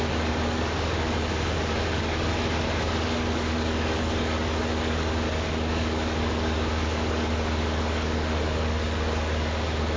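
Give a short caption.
Cessna 172's piston engine and propeller droning steadily in cruise flight, heard from inside the cabin. Its pitch and level hold constant throughout.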